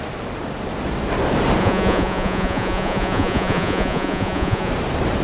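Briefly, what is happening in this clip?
Ocean surf breaking on a beach, a steady wash of water noise.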